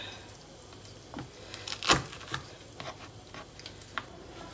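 Stainless steel garlic press knocking and clicking against a plastic cutting board as garlic cloves are crushed: a few scattered knocks, the loudest a sharp one about two seconds in.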